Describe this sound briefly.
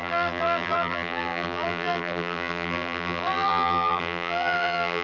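Side-by-side dune buggy's engine revving up as it accelerates.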